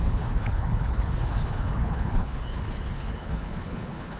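Hiss of fishing line paying out from a spinning reel after a cast, falling in pitch and fading within about a second, over a steady low rumble of wind on the microphone.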